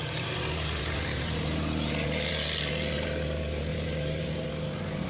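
Car engine idling steadily, with a broad hiss laid over it from about a second in until near the end.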